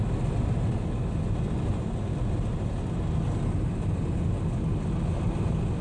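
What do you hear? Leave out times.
Steady low drone inside the cab of a 1979 Dodge D300 pickup cruising at speed: wind and road noise over its 360 V8, whose engine note is hardly heard at this speed.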